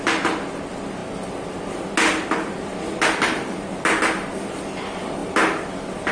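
Chalk tapping and scratching on a chalkboard as words are written, about ten short, irregular strokes.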